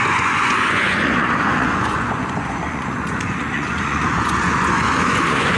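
Cars driving past on a concrete highway, their tyre and engine noise swelling as one passes about half a second in and another near the end.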